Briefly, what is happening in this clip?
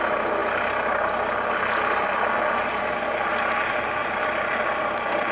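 McDonnell Douglas MD 900 Explorer helicopter hovering: its twin turbines and main rotor make a steady dense hum with whining tones, with no tail rotor because it is a NOTAR design.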